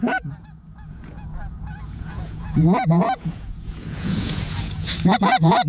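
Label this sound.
goose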